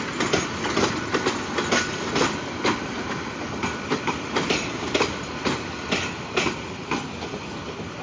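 Bangladesh Railway InterCity passenger coaches rolling past slowly, their wheels clicking over the rail joints in an uneven clickety-clack over a steady rumble.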